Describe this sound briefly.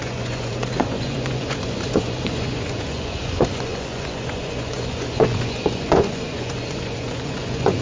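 A few scattered sharp knocks and taps of a wooden drawer being worked on and handled, over a faint low steady hum.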